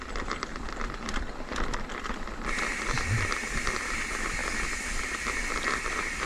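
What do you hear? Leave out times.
Mountain bike rolling over a rough track, its tyres and frame rattling over a low rumble.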